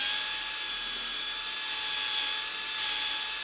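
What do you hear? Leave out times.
Electric drill motor whining steadily as it bores a hole through plywood.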